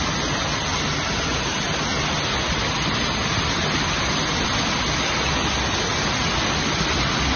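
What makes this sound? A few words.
fountain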